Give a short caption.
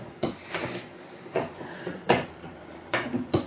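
Multi-die reloading press being worked to load 9mm cast-bullet rounds: a series of irregular metallic clicks and knocks.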